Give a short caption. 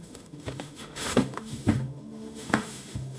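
Hard plastic tool carrying case being handled.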